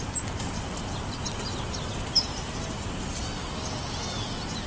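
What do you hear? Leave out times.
Birds chirping faintly now and then over steady outdoor background noise.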